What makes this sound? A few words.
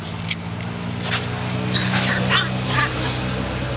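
engine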